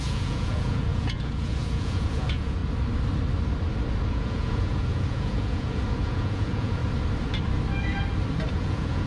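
Gas wok burner running with a steady low rush under a steel wok of frying food. A metal spatula scrapes and clicks against the wok a few times.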